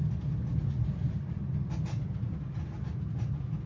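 A car driving, heard from inside the cabin: a steady low rumble of engine and road noise.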